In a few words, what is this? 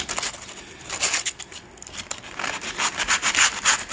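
sanding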